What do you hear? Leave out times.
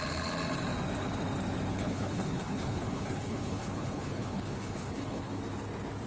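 Bizon combine harvester running steadily as it drives through the field.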